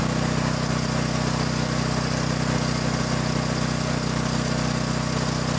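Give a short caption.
Champion 7000/9000-watt dual-fuel portable generator running steadily on propane, its single-cylinder engine holding an even note.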